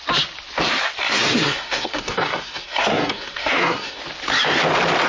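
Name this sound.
breaking wood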